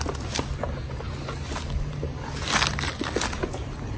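Footsteps crunching through dry leaves, dead sticks and brush, with scattered small snaps and crackles, a denser run of them about three quarters of the way through, over a low steady hum.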